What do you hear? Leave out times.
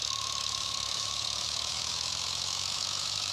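Tractor diesel engines working hard under load as a small tractor drags a heavily loaded trolley through ploughed soil.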